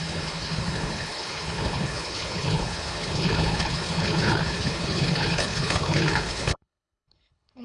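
Electric hand mixer running steadily, its beaters whisking an egg-yolk and sugar cream in a steel pot as warm milk is poured in. It stops abruptly about seven seconds in.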